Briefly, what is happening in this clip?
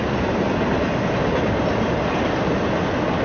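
Intermodal freight train's cars rolling past at steady speed: a continuous rumble and clatter of steel wheels on the rails.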